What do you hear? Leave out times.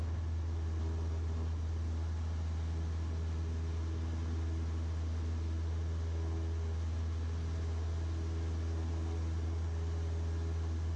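Cessna 152's four-cylinder Lycoming O-235 engine and propeller running at takeoff power through the takeoff roll and lift-off. It is a loud, steady drone heard from inside the cabin.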